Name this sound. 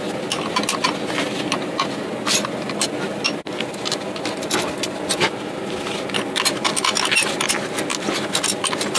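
wrench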